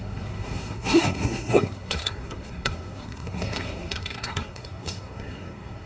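Irregular clinks, taps and scrapes on a ceramic plate as a hand picks through a pile of french fries, loudest a second or two in.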